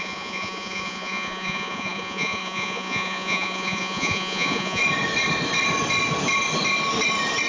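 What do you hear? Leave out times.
A train running on the rails, with several steady high tones over the running noise. It grows louder.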